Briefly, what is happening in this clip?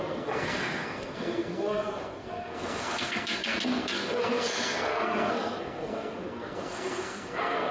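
Indistinct voices in a large, echoing gym.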